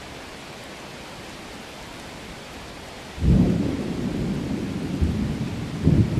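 A low rumble sets in suddenly about halfway through over a faint steady hiss, carries on, and swells twice more near the end.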